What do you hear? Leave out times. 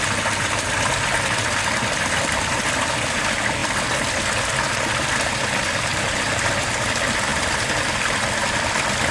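Steady rush of water from a small pond waterfall spilling over rocks.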